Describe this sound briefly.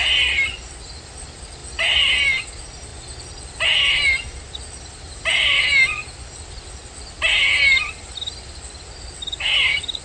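Eastern gray squirrel crying.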